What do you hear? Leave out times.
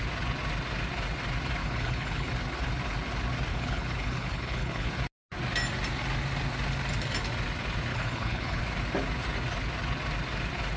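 Heavy diesel earthmoving machinery running steadily, cut by two brief gaps.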